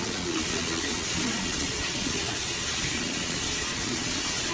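Chicken pieces frying in hot oil: a steady, even sizzle.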